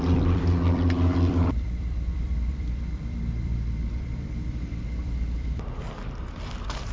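A motor running with a steady drone, cut off abruptly about two seconds in. A quieter low rumble is left, with faint crackling near the end.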